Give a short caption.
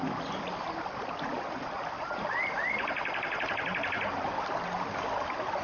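A perched songbird singing.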